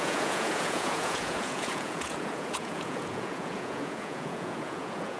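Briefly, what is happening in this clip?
Small creek rushing over rocks and under fallen logs.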